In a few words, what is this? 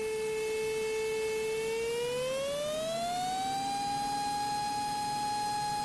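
alternator whine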